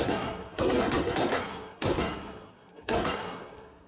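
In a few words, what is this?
pistol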